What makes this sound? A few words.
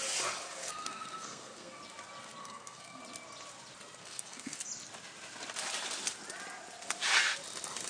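wood fire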